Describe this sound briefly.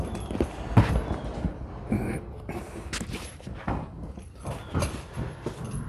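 Footsteps and handling noises: irregular knocks and rustles as a saddle pad is fetched and picked up.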